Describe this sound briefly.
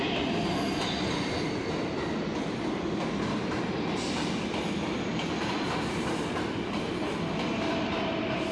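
R142A subway train pulling into a station past the platform, its wheels and cars rumbling steadily.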